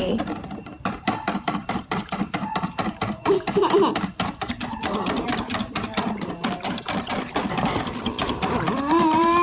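Wire whisk beating thin risoles batter in a stainless steel bowl, its wires clicking fast and evenly against the metal. Near the end a drawn-out, voice-like call starts over the clicking.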